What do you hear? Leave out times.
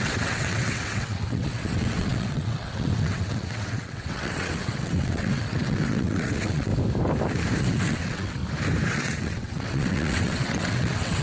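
Wind buffeting the microphone of a camera carried by a skier moving downhill, a steady low rumble.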